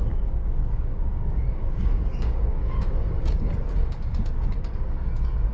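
Steady low rumble of a loco-hauled Mk3 passenger coach running at speed, heard from inside the coach, with a run of faint clicks and rattles in the middle.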